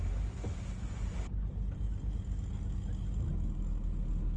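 A sportfishing boat's inboard engines running under way, a steady deep rumble. A rushing hiss over it cuts off abruptly about one and a half seconds in.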